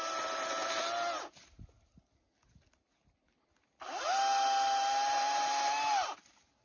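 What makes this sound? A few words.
electric chainsaw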